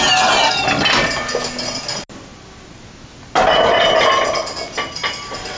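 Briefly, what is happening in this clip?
Metal weight plates clanking as they are put back on a gym rack: about four sharp metallic clanks, each with a short ringing tail.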